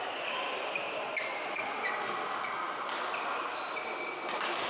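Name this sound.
badminton rally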